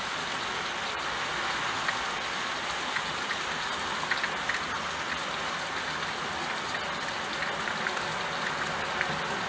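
Steady rain falling: an even hiss with scattered light ticks of individual drops.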